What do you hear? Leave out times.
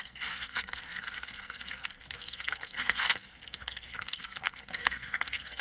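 Close-miked eating sounds: wet chewing and lip-smacking of a mouthful of curry and rice, a dense stream of small crackly clicks.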